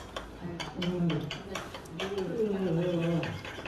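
Dishes and cutlery clinking on a table: several sharp clinks, with a man's voice sounding in two stretches in between.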